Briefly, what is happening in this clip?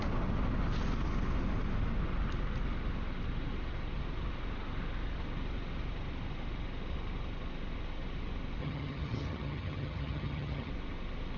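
Road traffic passing close by on a highway.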